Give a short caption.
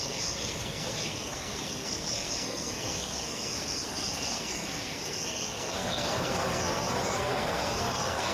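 Insects chirping steadily in a high, finely pulsing band over a low outdoor rumble.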